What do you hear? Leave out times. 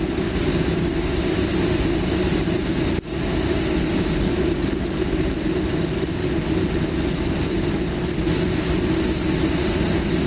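Jet airliner's engines running at taxi power, heard from inside the passenger cabin: a steady, loud hum and rush of noise that does not let up.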